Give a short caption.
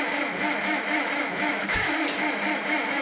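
1952 Farmall Super M tractor's four-cylinder engine running steadily on full choke and about half throttle, just caught on a hard cold start.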